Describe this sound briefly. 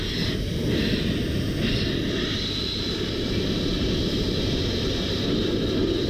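Vacuum cleaner motor running steadily, air rushing through its hose and crevice nozzle, with a high whine over the rush, as the nozzle is worked over a spray paint gun to clean it.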